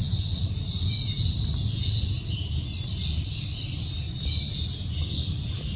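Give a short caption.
Background ambience: a steady low rumble with faint, fluttering high chirping, with no machine running.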